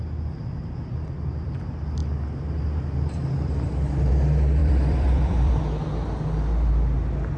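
A car engine's low rumble that swells about four seconds in, then eases near the end.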